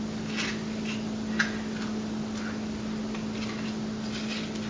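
A spoon scooping avocado flesh out of its skin: a few soft scrapes and light clicks, spaced a second or more apart, over a steady low hum.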